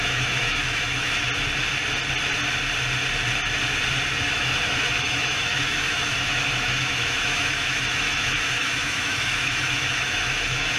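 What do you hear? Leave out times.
BMW touring motorcycle riding at a steady highway speed: constant engine hum under loud, even wind rush, with no change in pace.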